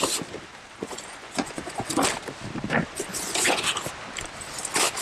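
Cardboard shipping box being cut open along its packing tape and its flaps pulled apart: irregular scrapes, rustles and knocks of cardboard, the loudest a little past four and a half seconds in.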